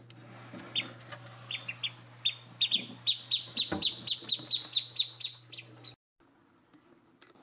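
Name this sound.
duckling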